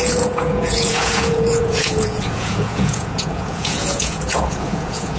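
Children biting and chewing crisp seaweed snack sheets: a handful of short, scattered crackly crunches, the strongest about half a second in.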